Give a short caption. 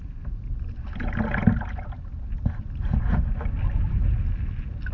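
Double-bladed kayak paddle dipping and splashing into the water over several strokes on alternating sides, against a steady low wind rumble on the microphone.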